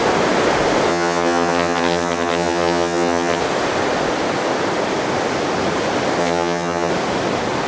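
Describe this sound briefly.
Ocean waves breaking and whitewater washing in: a steady rush of surf noise that swells and eases a little.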